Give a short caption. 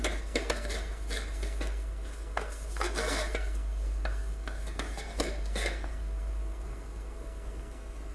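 Pastry brush scraping and tapping inside a metal cake pan as the pan is greased with butter, with small knocks as the pan is tilted and turned.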